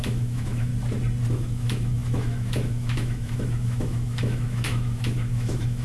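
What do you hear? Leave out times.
Sneakered feet jogging in place on a carpeted floor: a continuous run of light footfalls, under a steady low hum.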